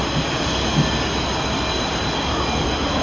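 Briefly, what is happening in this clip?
Steady room noise.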